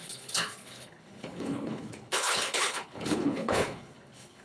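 Kitchen utensil clatter: one metal clink with a short ring about half a second in, then two short spells of rattling and knocking, the second ending in a sharp knock.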